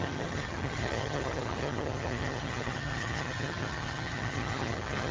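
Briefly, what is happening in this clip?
Diesel engines of a pair of coupled Cat 657G push-pull scrapers running hard under load while self-loading. Constant heavy rumble with rattling and clanking, and a steady high whine over it.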